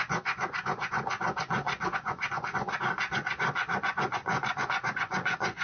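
Fingernail scratching the silver coating off a paper scratch card in quick, even back-and-forth strokes, several a second.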